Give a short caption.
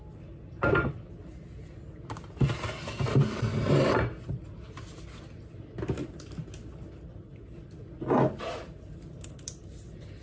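Table knife scraping butter across crumpets on a plate.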